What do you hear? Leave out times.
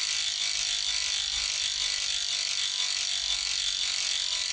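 DT Swiss 370 three-pawl freehub clicking in a fast, steady buzz as the rear wheel spins freely on a stand. The pitch of the buzz falls slowly as the wheel coasts down.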